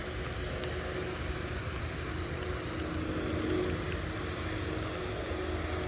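Steady outdoor background noise: an even low rumble with a hiss above it, with no distinct event standing out.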